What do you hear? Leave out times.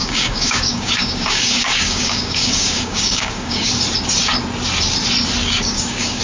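Fingers stirring dry flour in a plastic bowl: irregular soft scratching and rubbing, with short squeaky scrapes against the plastic.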